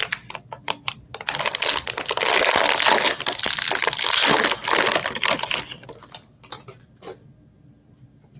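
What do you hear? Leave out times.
A foil trading-card pack being torn open by hand.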